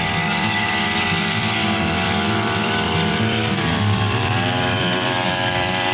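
Backpack brush cutter's small petrol engine running at working speed while cutting grass; its pitch dips briefly about two-thirds of the way through, then climbs back.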